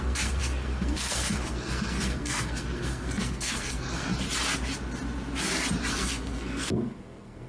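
A cat eating from a bowl: faint, irregular scratchy noises over a steady low hum, stopping abruptly about six and a half seconds in.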